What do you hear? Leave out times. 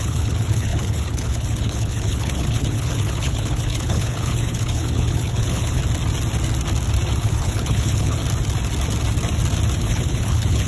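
Steady low rumble of a vehicle driving along a highway, heard from inside: engine and road noise with no sudden sounds.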